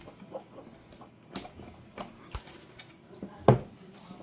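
Light metallic clicks and taps of an Allen key working the bolts of carbon fiber telescope tube rings as they are tightened, with one sharp louder knock about three and a half seconds in.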